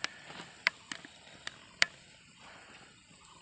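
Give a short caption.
Irregular sharp crackles and snaps of dry twigs and embers being handled in a smouldering campfire as a fire-roasted fish is picked out of the ashes.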